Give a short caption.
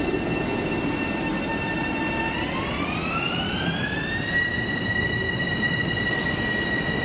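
Bombardier M7 electric multiple-unit train pulling out of the station and picking up speed, with wheels rumbling on the rails.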